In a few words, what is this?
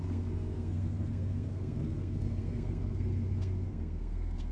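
truck engine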